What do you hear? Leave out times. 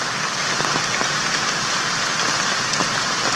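A steady, even hiss with many small scattered ticks, the sound of rain-like patter.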